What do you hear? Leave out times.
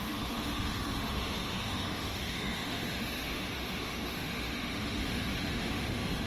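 Steady loud turbine-engine noise on an airfield apron: a full roar with a thin high whine over it.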